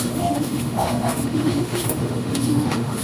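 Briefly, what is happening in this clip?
Eating sounds: chewing and small wet clicks as fried chicken is eaten by hand, over a steady low hum.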